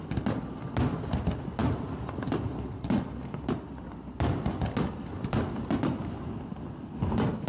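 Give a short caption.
Fireworks display: aerial shells bursting one after another in the sky.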